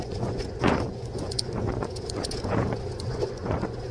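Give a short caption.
Wind rushing over a bicycle-mounted camera's microphone as the bike rides along, with irregular knocks and rattles from the bike and camera jolting over the road surface.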